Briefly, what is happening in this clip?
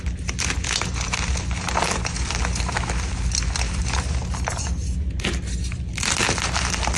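Blocks of dyed gym chalk crushed by hand: a continuous soft crunching and crumbling, broken by irregular louder cracks as pieces snap apart.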